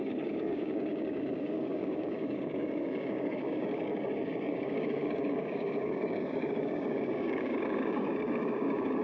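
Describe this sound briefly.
Simulated V8 engine sound from the RC crawler's sound module, running steadily and shifting in pitch a few times as the truck drives.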